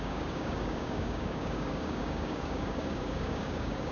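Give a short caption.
Steady rush of water and wind from a boat under way, with the low, even hum of its engine underneath and wind buffeting the microphone.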